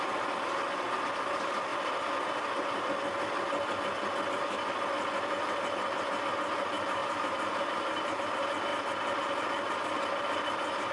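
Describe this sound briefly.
Milling machine running steadily, its involute gear cutter spinning while the teeth of a brass worm wheel are gashed: an even mechanical hum with a few steady tones.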